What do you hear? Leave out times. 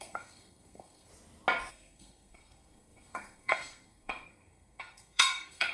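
Wooden spoon knocking and scraping against a glass bowl to get the herb salad out, a long irregular series of sharp clicks and knocks.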